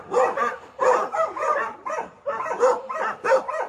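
Dogs barking in quick, steady succession, about three barks a second.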